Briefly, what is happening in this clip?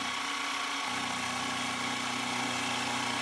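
Milling machine running steadily.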